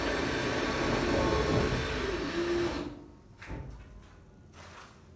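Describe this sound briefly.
Electric power tool running in two bursts.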